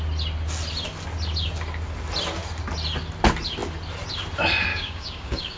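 Small birds chirping repeatedly in short, falling chirps, over a low steady hum. A single sharp click about three seconds in, and a brief rustle near the end as gear is handled.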